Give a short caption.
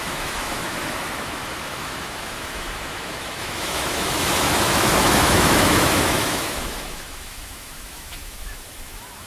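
Ocean surf: a steady wash of waves breaking on the beach.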